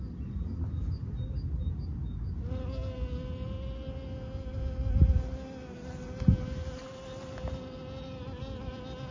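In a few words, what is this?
bee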